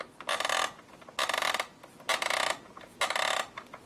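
Time-set knob of a Panasonic RC-6530 flip clock radio being turned by hand in short twists, about one a second. Each twist gives a brief burst of rapid mechanical clicking, six in all.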